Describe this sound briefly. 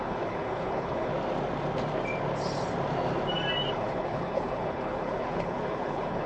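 Semi truck's diesel engine running steadily at low speed, heard from inside the cab as the truck creeps forward, with a couple of short, high hisses.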